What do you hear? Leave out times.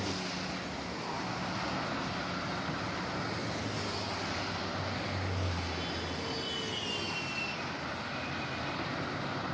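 Steady road and traffic noise from a moving vehicle on a busy multi-lane highway, the low hum of engines swelling briefly a couple of times.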